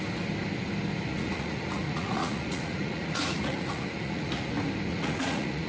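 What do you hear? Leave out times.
Crisp fried prawn crackers being pushed and dropped into a plastic jar, giving scattered light clicks and crackles over a steady background hum.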